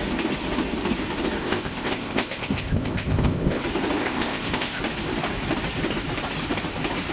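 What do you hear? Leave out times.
Passenger train running along the track, heard from aboard at an open coach door: a steady rumble with the wheels clattering over the rails.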